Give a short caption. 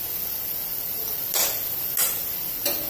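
Hot oil and spices sizzling and crackling in a nonstick kadai, with many sharp pops.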